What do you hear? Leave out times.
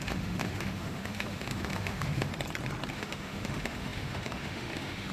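Wet outdoor ambience in the rain: a steady wash of noise scattered with small irregular ticks, over a low engine hum.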